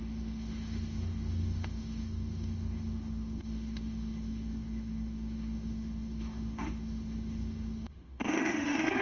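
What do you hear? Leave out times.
French Bulldog puppy giving short, high yaps and whines while play-biting a hand, over a steady low hum.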